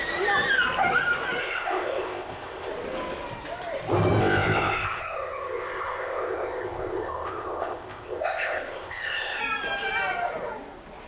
Court-St.-Étienne, Belgique - Defalque school
Defalque school, young children are playing on the playground, waiting for their parents to come.
Court-St.-Étienne, Belgium, 18 September 2015, 15:50